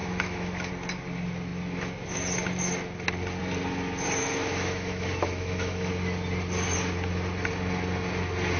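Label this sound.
small engine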